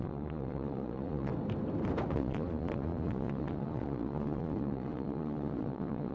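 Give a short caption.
Steady road, wind and engine noise inside a patrol car travelling at highway speed.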